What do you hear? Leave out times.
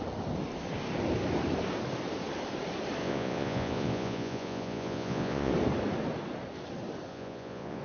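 Ocean surf washing onto a beach, with wind noise.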